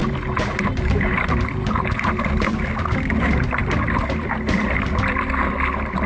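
Water rushing and slapping against the nose of a stand-up paddleboard right at the board-mounted microphone, with wind buffeting the microphone and frequent short splashes and knocks as the paddle strokes.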